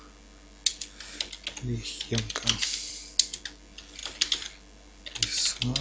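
Typing on a computer keyboard: irregular keystrokes in short runs as text is entered.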